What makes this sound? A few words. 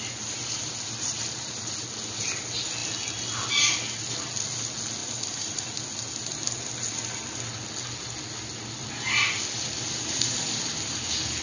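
frying oil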